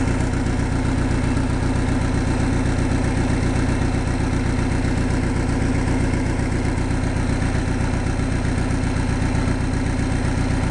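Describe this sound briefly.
Freshly rebuilt Deutz BF4M1011F four-cylinder turbo diesel on its first start.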